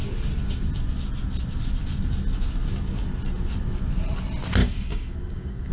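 A stack of 2016 Panini Classics football cards being flipped through by hand, the cards sliding and flicking against each other in a run of faint soft ticks, with one sharper click about five seconds in.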